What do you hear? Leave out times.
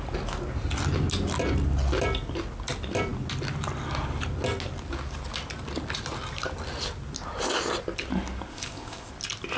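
Close-up eating sounds: chewing and crisp bites into small fried fish.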